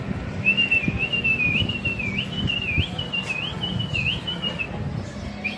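A person whistling one long warbling whistle, its pitch dipping and rising over and over, then a shorter whistle near the end. This is a pigeon fancier whistling to a flock in flight.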